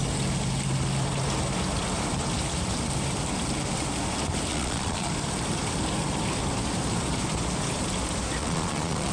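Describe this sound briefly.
Soapy kitchen sponge scrubbing the wet surface and edges of an acrylic-painted canvas, a steady wet rubbing with water dripping. A few small knocks along the way.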